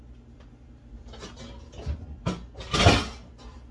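Rummaging in a low kitchen cabinet for cookware: a cupboard door and a few scattered knocks, then one loud clatter of metal pots about three seconds in as a stainless steel pot is pulled out.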